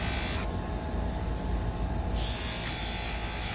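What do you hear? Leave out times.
Motor-driven buffing wheel running steadily while a steel sawzall-blade knife is polished on it with white compound.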